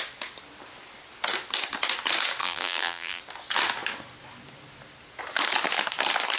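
Clear plastic sleeve around a graphics card crinkling as the card is gripped and lifted out of its box. The crinkling comes in spells with short quiet gaps and grows denser near the end.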